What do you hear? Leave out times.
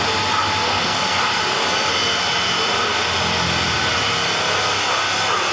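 Electric rotary polisher running steadily with a foam buffing pad on car paint: an even motor whine over a steady rushing noise.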